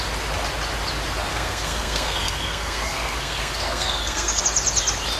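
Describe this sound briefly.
Birds chirping on and off over a steady outdoor hiss.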